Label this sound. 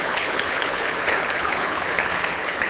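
applause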